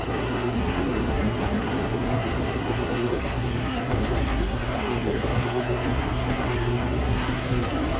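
Diesel train running steadily along the track: a loud, even rumble of wheels on rails with a steady engine hum underneath.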